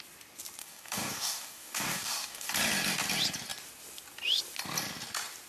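Petrol chainsaw being pull-started: four tugs on the starter cord, each a short burst of cranking noise, without the engine running on.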